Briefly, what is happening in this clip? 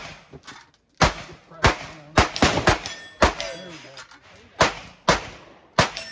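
Replica M1862 .58-calibre Gatling gun being hand-cranked and firing black-powder rounds.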